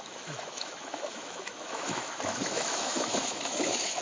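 River water splashing and sloshing around people wading and swimming waist-deep, growing louder about halfway through.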